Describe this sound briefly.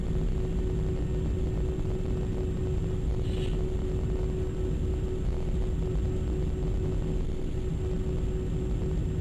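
Airbus A319 jet engines heard inside the passenger cabin: a loud, steady rumble with a constant hum running through it.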